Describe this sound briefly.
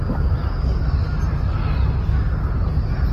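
Steady low rumble of outdoor ambience with a few faint, short high-pitched animal calls.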